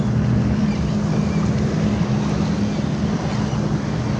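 A steady low hum, two held tones, over wind noise on the microphone and the wash of open water.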